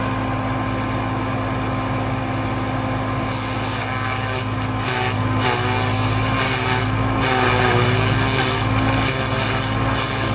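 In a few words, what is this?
feed chopper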